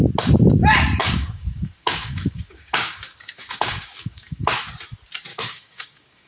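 Machete chopping into brush and small tree stems: seven sharp strikes a little under a second apart, stopping near the end. Insects buzz steadily throughout.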